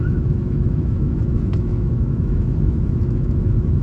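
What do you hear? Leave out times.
Jet airliner engines heard from inside the passenger cabin.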